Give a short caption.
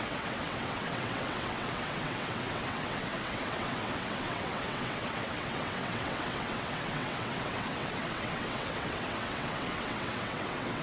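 Brown floodwater pouring over a wide river cascade of rock ledges, the river in spate after heavy rain: a steady, unbroken rush of water.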